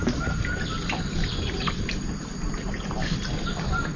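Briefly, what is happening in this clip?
Water trickling and splashing, with scattered small knocks and clicks from handling a baited set line over the river.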